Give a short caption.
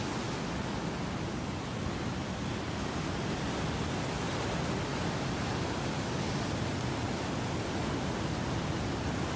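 Ocean waves breaking over rocks: a steady rush of white water that swells and eases gently.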